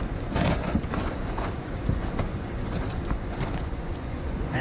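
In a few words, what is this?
hand tools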